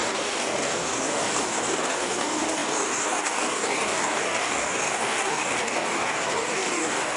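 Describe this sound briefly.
Model trains running on the layout's track, a steady rolling rattle that does not let up.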